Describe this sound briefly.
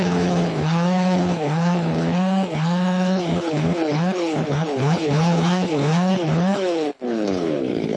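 Stihl MS661 two-stroke chainsaw cutting a white fir log.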